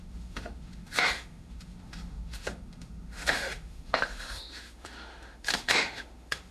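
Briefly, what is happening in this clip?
Chef's knife chopping a small onion on a wooden cutting board: about fifteen sharp knocks of the blade on the board at uneven intervals, over a low steady hum.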